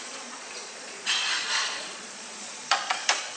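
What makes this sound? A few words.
clinking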